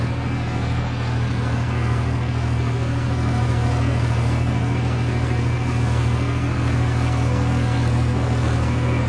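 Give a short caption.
Massey Ferguson 245 DI tractor's three-cylinder diesel engine working under load, pulling a cultivator in first gear high with the throttle set at about 1600 RPM, heard from the driver's seat.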